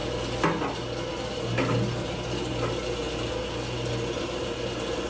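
Cooking-oil filtration machine's pump motor running steadily with a low hum, pushing fryer oil out through its wand and return hose. Two short clicks sound about a half and one and a half seconds in.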